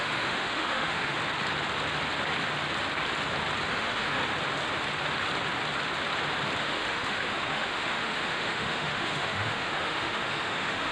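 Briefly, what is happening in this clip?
Rain falling steadily.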